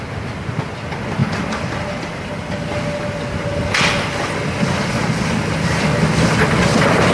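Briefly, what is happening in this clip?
Harz narrow-gauge 2-10-2 tank steam locomotive 99 7222 approaching and passing close by with its train, growing steadily louder.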